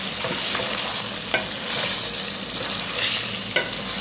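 Egg and potato curry sizzling in a metal pan while a wooden spoon stirs it, with two light knocks of the spoon against the pan, about one and a half seconds in and near the end.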